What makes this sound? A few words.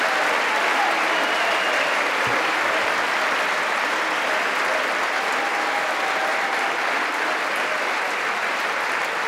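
applause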